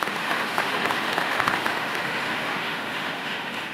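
Audience applauding, many hands clapping together in a steady patter that thins out near the end.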